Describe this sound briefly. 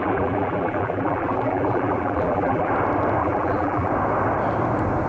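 Boeing 747-400 freighter's four jet engines running loud as it passes low overhead on final approach, with a whine that falls in pitch as it goes by. The high end fades and the rumble slowly eases as it draws away toward the runway.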